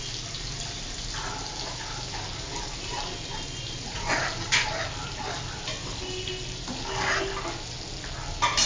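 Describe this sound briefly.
Paneer pieces frying gently on low heat in homemade ghee, a steady soft sizzle with small crackles, and a few clicks as a spatula stirs and turns them.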